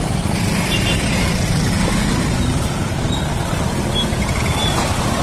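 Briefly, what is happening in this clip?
Street traffic close by: motor vehicle engines running and passing, a steady low rumble.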